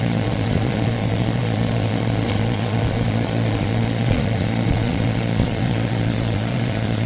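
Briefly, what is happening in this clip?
Aquarium pump or filter running: a steady low hum with a faint watery hiss.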